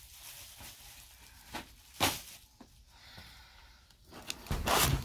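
Clear plastic planner cover being handled and slid over a notebook, rustling softly, with a sharp crackle about two seconds in and louder rustling in the last second.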